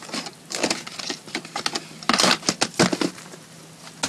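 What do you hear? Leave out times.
A VHS cassette and its plastic case being handled: scattered rustles and a few sharp clicks.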